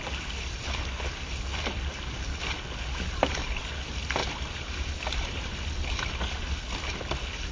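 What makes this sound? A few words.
paddles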